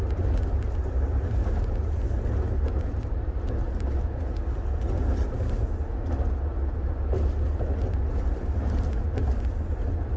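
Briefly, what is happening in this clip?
A car's running and road noise, heard from inside the cabin: a steady, deep rumble.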